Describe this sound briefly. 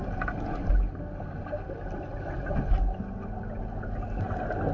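Scuba regulator breathing heard underwater.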